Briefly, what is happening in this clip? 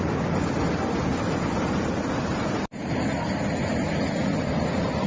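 Malkit combine harvester threshing dry okra plants: its engine and threshing drum run with a loud, steady rush.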